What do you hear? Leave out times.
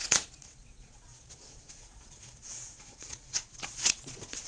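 A dog chewing and tearing at a fabric toy.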